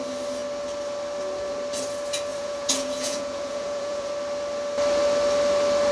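Steady workshop machine hum with one high tone. Over it come a few light clicks and rattles from a steel tape measure being stretched across a sheet-steel bowl. About four and a half seconds in, the hum gets louder.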